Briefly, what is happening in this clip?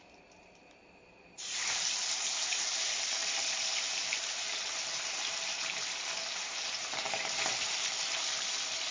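Hilsa fish steaks sizzling as they shallow-fry in hot oil in a kadai.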